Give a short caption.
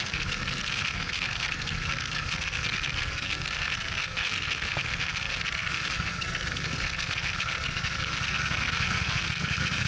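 Motorcycle riding at a steady cruising speed: low engine sound under a constant hiss of wind and road noise on the camera's microphone.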